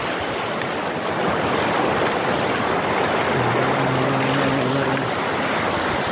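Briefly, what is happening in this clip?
Fast mountain river rushing over rocks: a loud, steady wash of white water.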